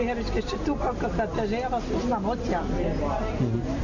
vendors telling some history about bratislavas biggest marketplaces